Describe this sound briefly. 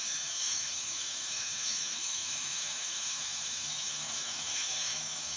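Angle grinder with an abrasive cut-off disc grinding through a steel disc lock: a steady, high-pitched grinding without a break.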